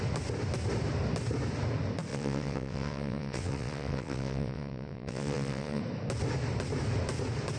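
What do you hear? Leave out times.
Aerial fireworks shells bursting overhead in rapid succession, one sharp report close on another in a dense, continuous barrage.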